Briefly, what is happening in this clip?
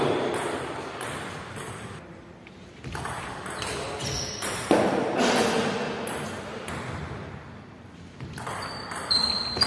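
A table tennis ball clicking back and forth between paddles and table in several short rallies, each hit a sharp tick with a bright ping, with pauses between the points.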